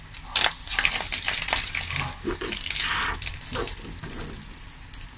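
Foil wrapper on a bottle neck crinkling and tearing as it is stripped off, with short clicks and crackles of handling as the metal opener works at the bottle top.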